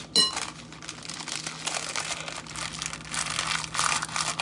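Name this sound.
paper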